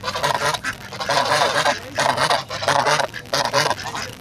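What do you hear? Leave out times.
A flock of domestic geese honking over and over, with ducks calling among them.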